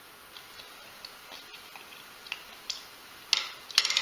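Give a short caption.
Metal spoon and tableware clinking as they are handled: a few light clicks.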